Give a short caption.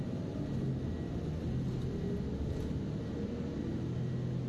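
Bus engine and road noise heard from inside the cabin: a steady low rumble with whines that rise and fall in pitch as the bus changes speed.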